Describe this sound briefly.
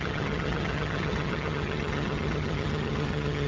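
Branson 2515 compact tractor's diesel engine idling steadily, with small swells in pitch and level as the front loader holds and shifts the brush cutter.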